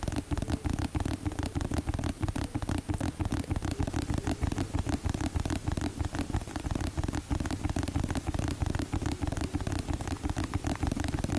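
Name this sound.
tapping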